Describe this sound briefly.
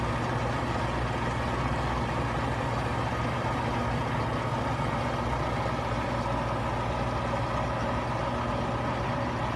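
Frigidaire front-loading washing machine on its final spin cycle, the drum spinning at a steady speed with an even motor hum and whir.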